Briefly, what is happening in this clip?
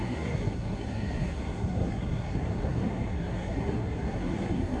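Vehicle engine running while driving.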